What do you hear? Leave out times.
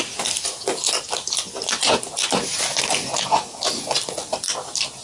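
A person biting and chewing crunchy food close to the microphone, with a dense run of sharp crunches.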